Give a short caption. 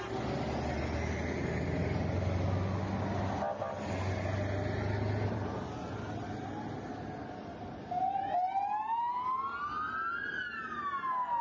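Heavy vehicle engines and traffic rumbling past.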